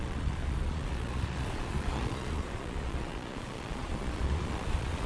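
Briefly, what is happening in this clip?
Ocean surf breaking and washing on a sandy beach, a steady wash of noise, with wind buffeting the microphone in low, gusty rumbles.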